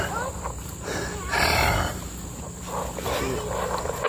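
German Shepherd puppy growling in rough play while mouthing a person's hand, loudest for about a second a little after the start.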